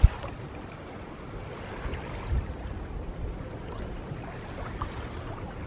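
Steady wind and water noise at a sailboat's bow, with a sharp knock just after the start and a softer thump about two and a half seconds in.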